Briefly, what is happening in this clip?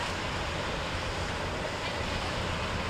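Boat engines running with a steady low drone, over a hiss of wind and water.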